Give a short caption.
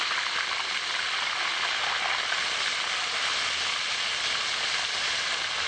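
Two whole scored catfish deep-frying in hot oil in a wok.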